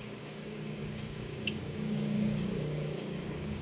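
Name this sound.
motor drone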